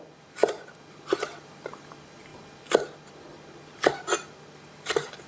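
Kitchen knife slicing red chillies on a wooden chopping board: about seven separate knocks of the blade against the board, unevenly spaced at roughly one a second.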